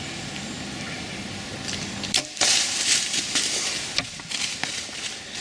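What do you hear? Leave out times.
A Mathews Z7 compound bow (70 lb) shot at a whitetail doe.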